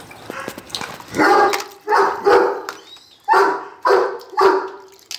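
Fila Brasileiro barking, six loud barks in two groups of three. The dog is agitated at being tied up.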